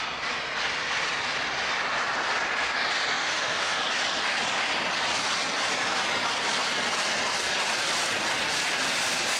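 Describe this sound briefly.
LNER A4 Pacific steam locomotive 60009 working a passenger train, its exhaust beating rapidly and blending into a continuous sound.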